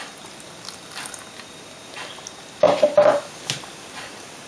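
A few hollow plastic knocks close together about three seconds in, then a lighter click, as a plastic jug and tub are set down and handled on a stone countertop. Before them, only faint handling ticks.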